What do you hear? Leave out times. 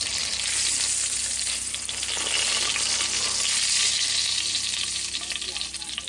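Coated chicken cutlets shallow-frying in oil in a skillet: a steady sizzle full of fine crackles.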